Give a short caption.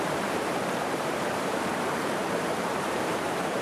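Small cascade on a mountain stream pouring into a pool: a steady, unbroken rush of water, the stream running high with snowmelt.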